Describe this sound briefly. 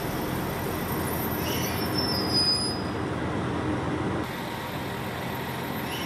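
KiHa 261 series diesel express train pulling into a station: a steady diesel drone grows louder as it approaches.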